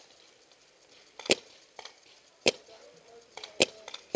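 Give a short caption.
Paintball fire.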